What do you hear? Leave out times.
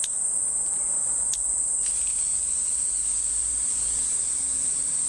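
A steady, high-pitched insect chorus.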